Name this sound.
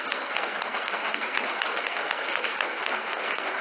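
applause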